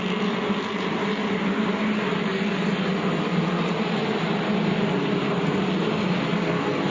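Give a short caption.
A pack of pure stock race cars running at speed around an oval track: many engines at once, a loud, steady blend whose engine notes waver up and down as the cars pass.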